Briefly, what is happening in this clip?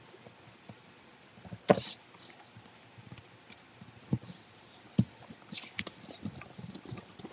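Hands pressing and smoothing crocodile leather down onto a backing board and pinching its edge: scattered light taps, rubs and soft clicks.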